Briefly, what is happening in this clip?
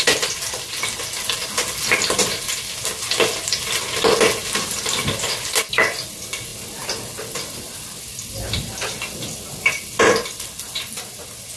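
Chopped ginger frying in a little oil in a stainless steel pot, with a faint steady sizzle.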